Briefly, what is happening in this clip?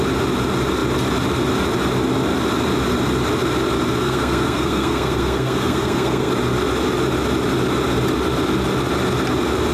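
Cabin noise of a DHC-8 Q400 turboprop airliner taxiing: its Pratt & Whitney Canada PW150A engines and six-blade propellers at taxi power make a steady drone with a low hum of several steady tones, heard inside the cabin.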